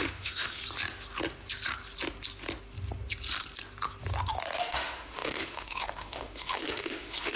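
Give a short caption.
Hard ice being bitten and chewed: a dense, continuous run of sharp crunching cracks.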